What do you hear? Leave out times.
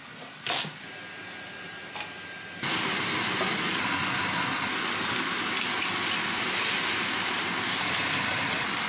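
A chef's knife chopping an onion on a wooden chopping board, a quick run of sharp knocks.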